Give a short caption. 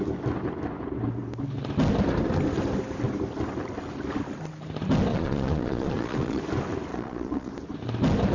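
Thunderstorm with steady rain.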